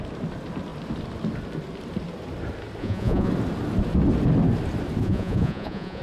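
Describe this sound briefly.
Steady heavy rain in a thunderstorm.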